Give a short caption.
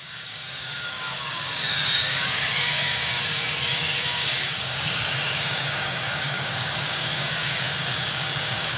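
Handheld power tool working on material, its motor whine dipping and recovering as it takes load.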